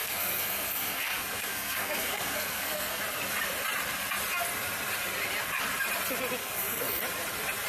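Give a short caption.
Excavator's diesel engine running steadily, with a string of short sharp sounds over it.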